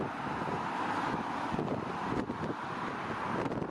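Bombardier Dash 8 Q400's two Pratt & Whitney PW150A turboprops at takeoff power during the takeoff roll, heard from afar as a steady rushing noise. Wind buffets the microphone throughout.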